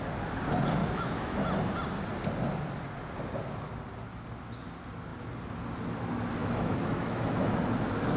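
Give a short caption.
Traffic crossing the road bridge overhead, a loud rumbling hum echoing under the deck.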